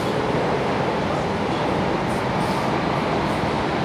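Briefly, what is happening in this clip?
São Paulo Metro Frota P subway train running at speed through a tunnel, heard from inside the car as steady running noise of wheels on rail and rushing air.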